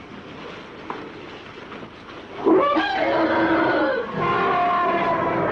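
African elephants trumpeting: two loud trumpet blasts, each over a second long, the first starting about two and a half seconds in with a rising note and the second following close after. These are the alarm and threat calls of angry cow elephants.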